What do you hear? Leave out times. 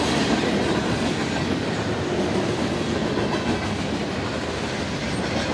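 Freight train cars, tank cars among them, rolling past at speed: a loud, steady rumble of steel wheels on rail with the clickety-clack of wheels over rail joints.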